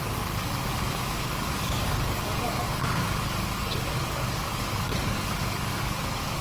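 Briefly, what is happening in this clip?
Basketball bouncing on a concrete court.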